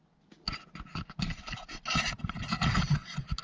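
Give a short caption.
Scratching and scraping on cardboard in irregular bursts, with sharp knocks and clicks, from a cat moving about inside a cardboard box cave.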